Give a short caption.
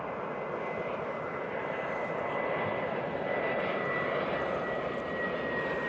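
Jet engines of a British Airways Airbus A320-family airliner on final approach: a steady rush with a thin high whine that drifts slightly lower in pitch as the noise slowly grows louder.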